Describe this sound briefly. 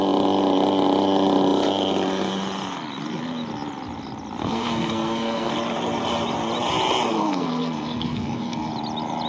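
Model-aircraft glow engine running on the ground, its speed dropping and picking up again several times while its fuel mixture is set with the needle valve.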